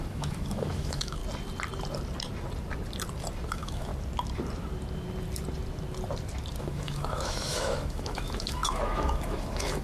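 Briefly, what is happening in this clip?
Close-up eating sounds of two people eating rice and fried fish with their hands: chewing, biting and wet mouth clicks.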